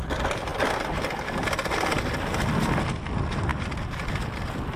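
Mountain bike tyres rolling fast over dry leaf litter on a dirt singletrack, a dense crackle, with wind buffeting the microphone as a low rumble.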